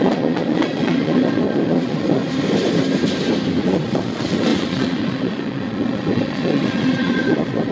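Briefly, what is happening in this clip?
A freight train's covered hoppers and tank cars rolling past close by: a steady, loud noise of steel wheels on the rails, with scattered clicks and a constant hum.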